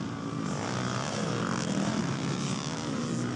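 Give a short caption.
Several motocross dirt bikes racing, their engines revving up and falling back again and again as they pass and take the jumps, over the chatter of a crowd.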